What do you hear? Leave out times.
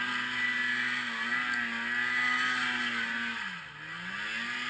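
Polaris IQ Shift 550 snowmobile's fan-cooled two-stroke twin revving up and easing off again and again as the throttle is worked.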